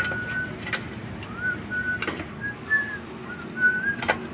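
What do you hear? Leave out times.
A person whistling a wandering tune in short notes, mixed with sharp metallic clicks and taps from handling a motorcycle monoshock spring in a plate-and-rod spring compressor.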